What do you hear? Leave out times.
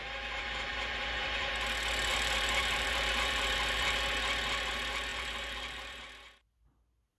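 Metal lathe running and turning an aluminium motorcycle piston held in its chuck: a steady machine whine with cutting noise.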